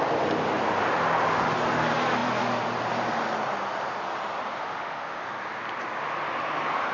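Road traffic going by: tyre and engine noise of passing vehicles that swells, eases in the middle and swells again near the end.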